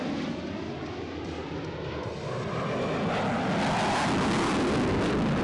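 Jet noise from a CF-18 Hornet's twin General Electric F404 turbofans as the fighter maneuvers past. It swells to its loudest in the second half.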